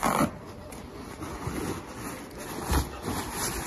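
Paper towel ripped off a roll in one short tear about a quarter second in, then soft rustling of the paper as it is pressed and patted onto a raw octopus to dry it. A short knock comes about three seconds in.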